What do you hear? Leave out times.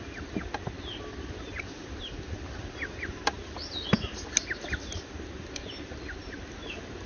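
Farmyard birdsong: short bird chirps scattered throughout, with chickens clucking now and then.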